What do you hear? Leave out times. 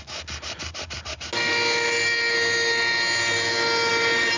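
Hand sanding a wooden box with a sanding block.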